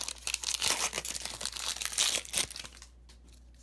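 Plastic wrapper of a retail pack of trading cards crinkling as it is handled and torn open, a fast run of crackles that stops about three seconds in.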